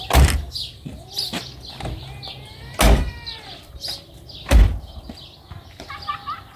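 Three loud thuds, the first two about two and a half seconds apart and the third under two seconds later, with small birds chirping.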